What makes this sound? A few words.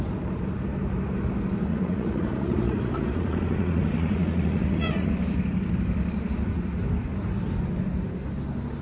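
bus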